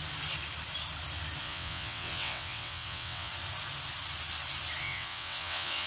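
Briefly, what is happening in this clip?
Genjer (yellow velvetleaf) stems and leaves sizzling in a hot wok while a metal spatula stirs and tosses them, with light scrapes against the pan. A steady low hum runs underneath.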